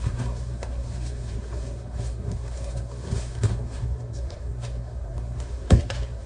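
Hands crumbling and pressing damp clumps of homemade cleaning powder in a sink, making many small soft crunches and patters over a low steady hum. There is one loud knock near the end.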